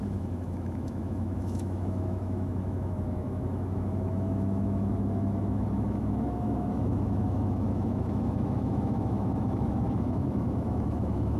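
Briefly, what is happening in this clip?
Car engine and road noise while driving.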